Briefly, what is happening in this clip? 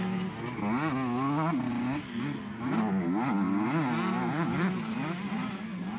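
Several two-stroke MX2 motocross bikes revving around the track, their engine pitch rising and falling as the throttle goes on and off.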